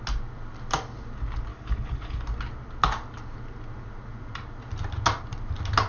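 Typing on a computer keyboard: irregular keystrokes, a few of them louder clicks, with a low thump near the end over a steady low hum.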